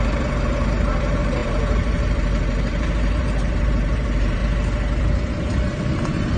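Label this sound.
horse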